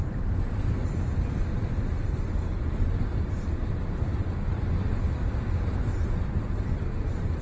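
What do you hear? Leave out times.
Steady road and wind noise of a car driving at highway speed, heard inside the car.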